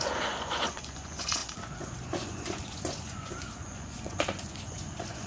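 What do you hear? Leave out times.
Crinkling and rustling of KitKat wrappers as the foil-and-paper inner wrappers are peeled off the chocolate bars.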